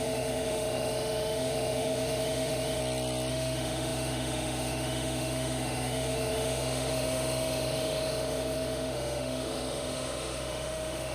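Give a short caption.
Small Honda four-stroke petrol engine running steadily at high speed, driving a portable water pump, with the rush of the pumped water jet spraying from the outlet.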